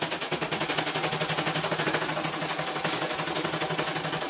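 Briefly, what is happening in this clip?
CNY E900 portable computerised embroidery machine stitching at high speed: a rapid, steady needle clatter over a steady low motor hum.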